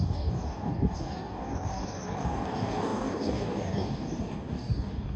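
Wind buffeting the microphone over a steady outdoor rumble, with short high-pitched bird calls repeating every half second or so.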